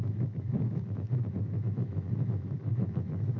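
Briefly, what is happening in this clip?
Audio return from an AN/TPS-25 ground surveillance radar, heard through its loudspeaker: a continuous rough, rapidly fluctuating noise with most of its weight low.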